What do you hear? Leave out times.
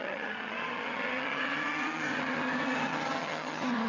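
Rally cars at full throttle one after another in short clips. Their engines climb steadily in pitch and drop back sharply at each upshift. The sound cuts abruptly from one car to the next several times.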